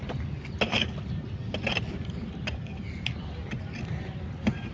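Sharp, irregular knocks and taps, some in close pairs, over a low steady rumble.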